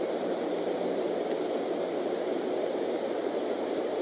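Steady rushing noise of rain falling on the nest tree and its leaves, with a few faint ticks of drops.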